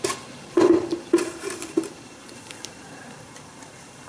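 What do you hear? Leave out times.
The Bakelite-cased Stima CM-III adding machine handled and set down on a stone tile floor.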